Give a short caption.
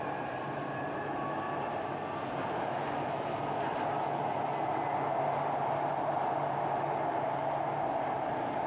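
Chennai Metro train (Alstom Metropolis) accelerating away from an underground station, heard from inside the car.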